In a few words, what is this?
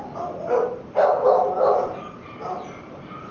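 dog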